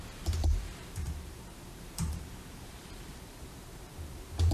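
Computer keyboard being typed on, heard as a few scattered faint key clicks with soft thumps, the loudest pair near the end.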